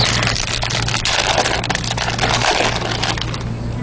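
Trading cards being handled and flipped through by hand: a quick run of paper rustles and clicks that dies down near the end.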